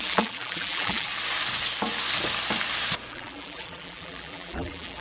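Chopped green chillies, ginger and whole spices sizzling in hot oil in a nonstick wok, stirred with a wooden spatula that scrapes and taps against the pan. The sizzle is loud for about three seconds, then drops suddenly to a softer sizzle.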